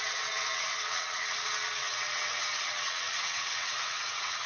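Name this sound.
rotary tool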